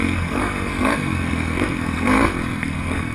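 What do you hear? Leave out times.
Dirt bike engine running on a rough forest trail, the revs rising and falling as the rider works the throttle.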